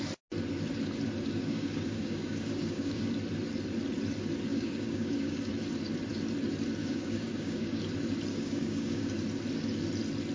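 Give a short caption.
Hot oil sizzling steadily in a frying pan as cubes of tofu fry.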